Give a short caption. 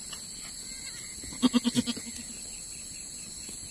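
Goats bleating: a few short, soft calls.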